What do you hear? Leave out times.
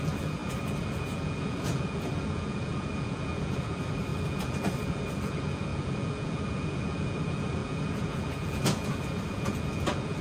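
A steady low mechanical hum with a faint high whine, and a few light clicks and knocks as a dog works at a plastic toy kitchen.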